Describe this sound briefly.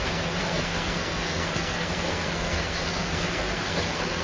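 Heavy rain falling steadily, an even hiss of many drops, with a steady low hum underneath.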